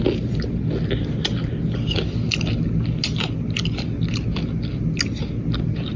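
Close-up chewing of a granola-topped smoothie bowl: soft, irregular crunches and wet mouth clicks, with one sharper click a little after three seconds.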